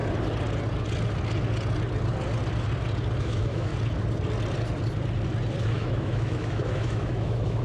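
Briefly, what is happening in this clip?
Hawker Sea Furys flying overhead in formation, their Bristol Centaurus radial engines giving a steady, loud low drone.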